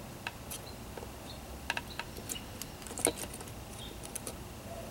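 Scattered light clicks and ticks from handling a circuit board and its component leads while hand-soldering with a soldering iron, the sharpest click a little past three seconds in.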